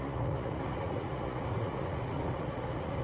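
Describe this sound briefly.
Running noise heard inside the motor car of a JR West 321 series electric train with Toshiba traction equipment: steady rolling noise and motor hum.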